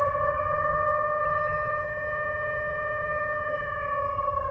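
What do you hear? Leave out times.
Newly installed outdoor civil-defence warning siren sounding a slow wail.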